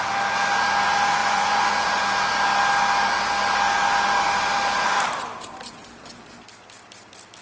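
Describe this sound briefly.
Hot-air blower (heat gun or hair dryer) switched on.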